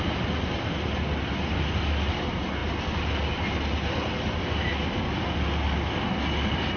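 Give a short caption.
Freight train of container flat wagons rolling past close by: a steady loud rumble and rattle of wheels on rail with a thin, continuous high squeal.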